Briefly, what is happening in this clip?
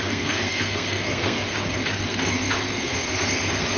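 A machine running steadily at a construction site, with a constant low hum and stretches of fast, even ticking.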